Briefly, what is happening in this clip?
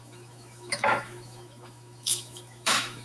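Close-miked eating sounds: a few short clicks and smacks from a utensil in a glass bowl of rice and from eating a smothered chicken leg.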